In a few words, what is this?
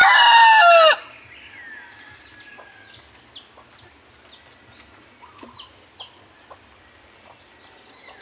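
rooster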